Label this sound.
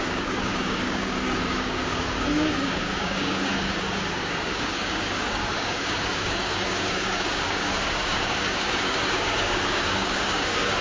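motor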